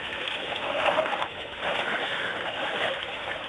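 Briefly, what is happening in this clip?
Elephants splashing and wallowing in the mud and shallow water of a waterhole, with steady trickling water.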